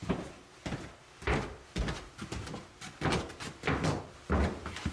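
Footsteps walking down a stairwell, about two steps a second, each step a sharp knock with a short echo.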